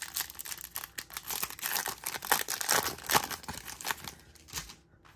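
Foil booster-pack wrapper crinkling and tearing as it is ripped open and the cards are pulled out, the crackling fading out about a second before the end.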